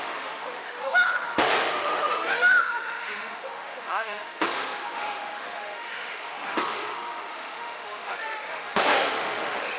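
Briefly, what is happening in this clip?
Aerial fireworks going off.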